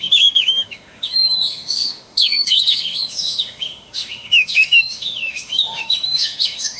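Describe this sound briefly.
A caged male white-rumped shama singing: a long run of fast, varied whistled phrases with short pauses between them.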